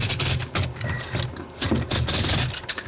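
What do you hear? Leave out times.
A cardboard mailer wrapped in heavy packing tape being worked open: the tape cut and pulled off the cardboard. A run of irregular clicks, scrapes and rustles.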